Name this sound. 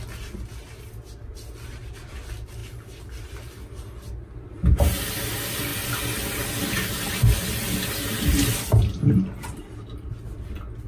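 water tap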